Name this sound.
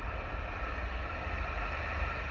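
vaporizer inhalation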